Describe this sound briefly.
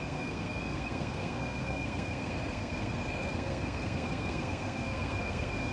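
A pair of Class 20 diesel locomotives, English Electric eight-cylinder engines, rumbling as they draw in slowly and grow steadily louder as they come close. A steady high whistle sounds over the rumble throughout.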